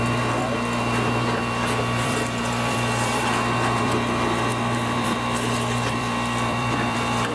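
Industrial vacuum running steadily with a constant hum and a rush of air, its 2-1/2-inch hose sucking dry Portland cement powder, with a few faint ticks of grit.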